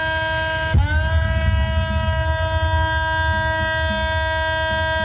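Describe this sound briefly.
A DJ sound system plays a long, held, buzzy horn-like note over heavy bass.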